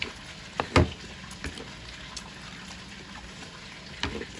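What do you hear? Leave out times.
Someone eating stir-fried rice noodles: slurping strands and chopsticks clicking against a plate and bowl, in short scattered sounds over a steady low hum.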